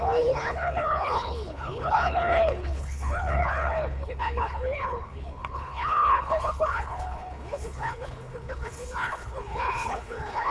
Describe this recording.
playground, early summer evening